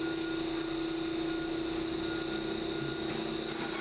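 Steady mechanical drone with a constant low hum and a fainter, higher steady whine, holding level throughout.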